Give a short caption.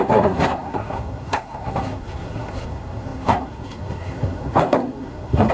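Irregular knocks, clanks and scraping of metal as a steel gas-tank strap and its bolt are worked into place by hand against the underside of the tank.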